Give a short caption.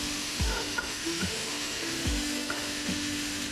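Herb butter with garlic, rosemary and thyme sizzling steadily in a hot skillet around a venison rib rack as it is spoon-basted, with the spoon stirring in the butter.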